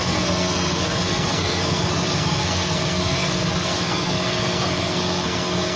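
Paint spray gun hissing steadily over the constant hum of the air compressor that feeds it.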